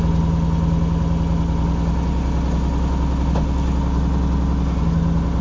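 Lexus SC400 drift car's engine running steadily at idle.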